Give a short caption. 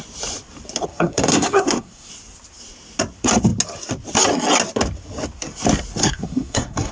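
Screwdriver prying at the edge of a 2008 Nissan Qashqai's plastic door card, with irregular scraping and sharp clicks as the trim clips are levered out of the metal door.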